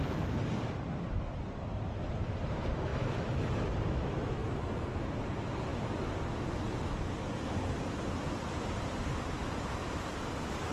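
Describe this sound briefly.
Sea surf breaking and washing in steadily, swelling a few times, with wind rumbling on the microphone.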